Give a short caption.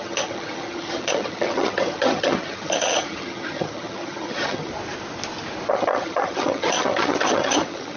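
Oil-painting tools, a metal palette knife and brush, worked against canvas and palette: irregular scrapes and taps in clusters, with a couple of small ringing metal clinks.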